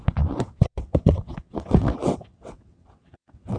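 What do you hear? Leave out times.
Irregular crinkling, rustling and light knocks of a handmade paper-and-plastic lamp puppet being moved by hand, in short clusters with silent gaps between them.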